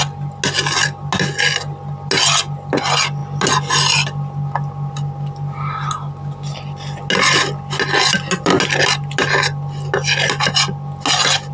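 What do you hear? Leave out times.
Metal fork and spoon scraping and clinking against a plate in irregular clusters of short strokes, gathering up the last leftover noodles. A steady low hum runs underneath.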